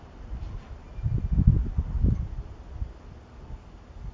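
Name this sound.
wind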